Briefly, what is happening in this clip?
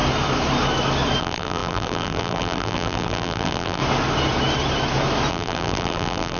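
Truck engine running steadily with a low drone, heard from inside the cab.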